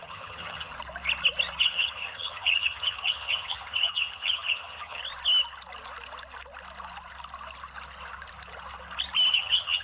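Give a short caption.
Orange-headed thrush giving clusters of short, high chirping calls.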